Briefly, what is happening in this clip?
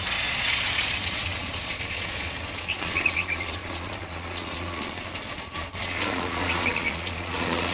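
Water from a garden hose spraying and splashing onto a tractor's engine and wheels, over a steady low hum. A cluster of short, high, sharp sounds.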